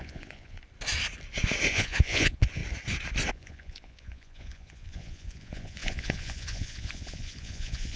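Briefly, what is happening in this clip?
Specialized Demo 7 downhill mountain bike descending a wet, muddy trail at speed: tyres squelching and spraying through mud and the bike rattling over bumps, with wind rumble on the mic.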